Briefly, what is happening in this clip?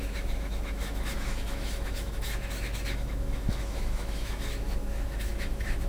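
Soft, irregular brushing of a watercolor paintbrush on watercolor paper as wet paint is spread over an area, with a faint steady hum underneath.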